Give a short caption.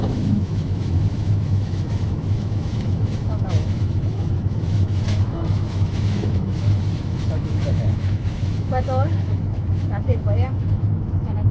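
City bus driving along, heard from inside the passenger cabin: a steady low engine drone with road noise.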